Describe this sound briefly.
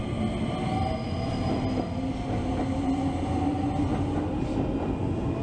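Keio 8000-series electric multiple unit pulling out of a station.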